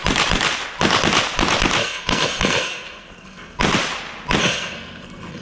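Pistol shots fired in quick pairs, the two shots of each pair about a quarter second apart: four pairs, then two single shots near the end, each bang with a short echo.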